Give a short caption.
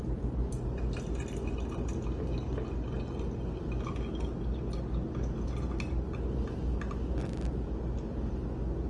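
Tea pouring in a steady stream from a clay teapot into a glass pitcher, liquid splashing into glass.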